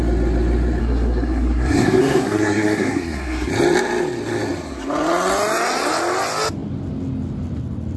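Ford Mustang GT's V8 held at high revs through a drag-strip burnout, then blipped several times and revved up as the car pulls out of the burnout box. About six and a half seconds in, the sound cuts to a duller, steady engine sound heard from inside the car, with a voice near the end.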